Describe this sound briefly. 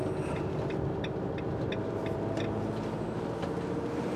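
Motorhome driving along a town road, heard from inside the cab.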